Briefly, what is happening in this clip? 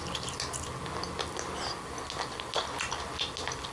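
Close-miked chewing and biting of cooked octopus tentacle pieces: a run of short, crisp clicks and crackles from the mouth, coming in clusters.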